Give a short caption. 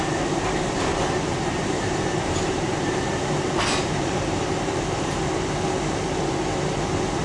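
Tram running along the track, heard from inside the car: a steady rumble and hum.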